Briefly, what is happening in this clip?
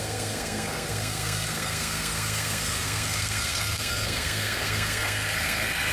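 New toilet tank filling through its fill valve after the supply valve is opened.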